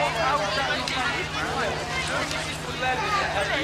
Sandbanks Beach, Dorset - People passing on the prominade, Sandbanks.
Late March, sunny weather on the beach. Recorded on a Fostex FR-2LE Field Memory Recorder using a Audio Technica AT815ST and Rycote Softie
UK, 30 March 2012